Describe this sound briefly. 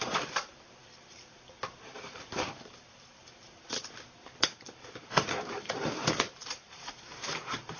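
A cardboard shipping box being opened by hand: flaps pulled back.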